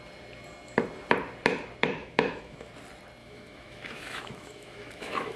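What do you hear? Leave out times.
Metal spoon stirring brownie batter in a glass mixing bowl.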